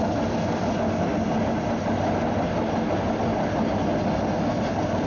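Heavy diesel construction machinery running steadily: a Caterpillar excavator and a drilling machine working a waterline trench, a continuous engine drone over a rough grinding rumble.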